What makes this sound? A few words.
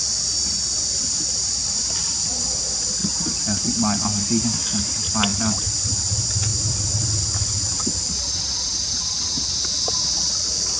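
insects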